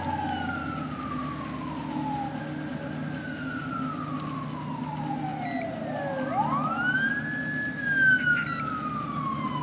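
Emergency vehicle siren wailing: slow sweeps that rise quickly and fall away over two to three seconds, again and again, over a steady low hum.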